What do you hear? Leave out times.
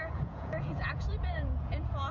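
A woman talking.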